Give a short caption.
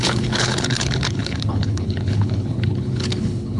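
A steady low motor hum with scattered faint clicks and knocks.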